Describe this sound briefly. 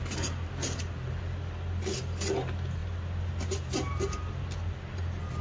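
Vegetable peeler scraping the skin off a large round eggplant.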